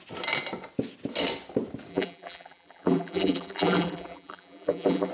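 Metal parts of a quick-release woodworking vice clinking and clanking, a dozen or so sharp knocks with ringing, as the front casting is slid off its steel guide rods and lead screw and the quick-release mechanism is lifted out.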